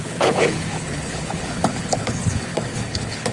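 Light clicks and small metal clinks of hex keys and a washer being handled. A brighter clink with a short ring comes under half a second in, and a few sharper clicks come near the end.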